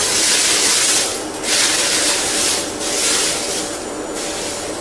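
Hot oil poured from a ladle onto minced garlic, ginger and enoki mushrooms, sizzling in three spells of hiss, each a second or so long, with a short last one near the end.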